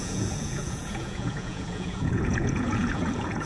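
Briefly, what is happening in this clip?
A diver breathing underwater through diving breathing gear.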